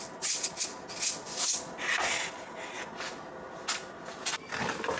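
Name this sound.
kitchen faucet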